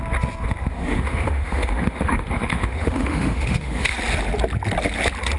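Surf rushing and splashing over a camera mounted on a surfboard, with a heavy low rumble of water buffeting the microphone.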